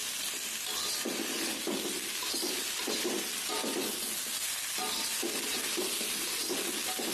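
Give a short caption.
A metal spatula scrapes and stirs cubed tempe in sweet soy sauce in a hot wok, with many quick scraping strokes.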